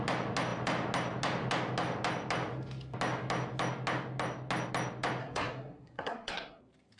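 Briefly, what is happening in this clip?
Round-faced hammer pounding cow back sinew on a small metal anvil.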